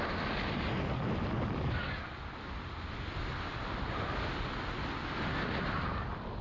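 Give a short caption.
Wind rushing over the microphone of a paraglider pilot's camera in flight.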